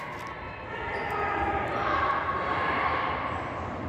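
Echoing ambience of a large, hard-surfaced concourse: footsteps on the concrete floor and faint, distant voices carrying through the hall, loudest in the middle.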